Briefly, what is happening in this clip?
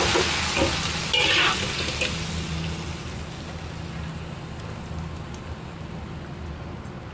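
Bitter melon and beef stir-frying in a wok: a steady sizzle.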